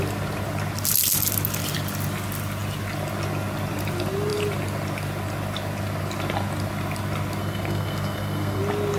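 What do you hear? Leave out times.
A calico cat lapping water from a pet water fountain, with quick wet tongue strokes over a steady low hum.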